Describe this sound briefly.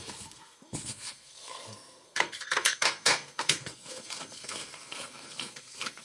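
Clicks and light metallic knocks from hands working on a desktop computer's processor heat sink and steel chassis.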